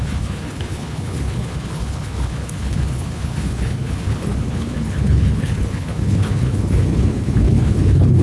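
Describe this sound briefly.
Rolling thunder over steady rain.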